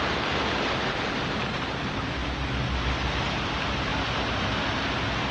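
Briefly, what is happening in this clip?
Ocean surf washing in, a steady rushing that swells and fades.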